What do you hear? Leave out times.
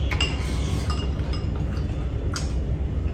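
Chopsticks clicking against porcelain rice bowls and serving plates during a meal: a dozen or so light, scattered clinks over a steady low hum.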